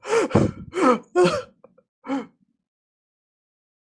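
A person's voice making a handful of short, wordless exclamations over about two seconds, each with a sliding pitch, stopping about two and a half seconds in.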